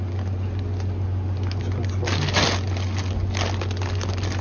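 Plastic bag of frozen chips crinkling as it is handled, with a louder rustle about two seconds in and a shorter one about a second later, over a steady low hum.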